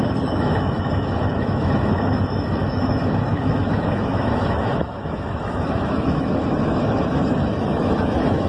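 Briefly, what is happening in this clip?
DF7G-C diesel-electric locomotives running as they haul a freight train past at low speed: a steady low engine rumble mixed with the rolling of the freight wagons on the rails.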